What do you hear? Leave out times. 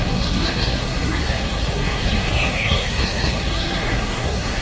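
Outdoor ambience of birds chirping over a steady low background noise.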